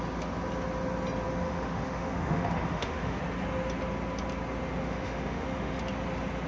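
Diesel engine of heavy construction equipment running steadily with a constant hum, with a few sharp clicks.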